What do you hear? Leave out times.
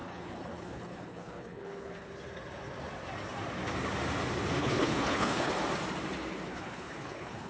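Steel Vengeance hybrid roller coaster train running past on its steel track.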